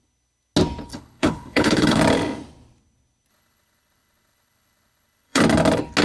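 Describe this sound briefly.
Handling noise from splicing a snapped reel-to-reel tape: scattered sharp clicks and knocks of hands, tape and splicing gear against the deck, each dying away quickly.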